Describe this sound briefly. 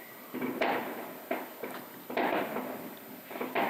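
Fireworks going off outside and heard from inside a house: a continuous, irregular barrage of bangs and crackling reports, each with a short rumbling tail.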